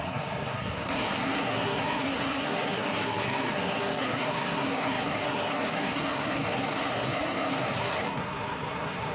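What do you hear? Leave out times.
A steady engine drone running throughout.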